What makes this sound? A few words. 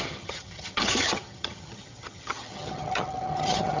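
car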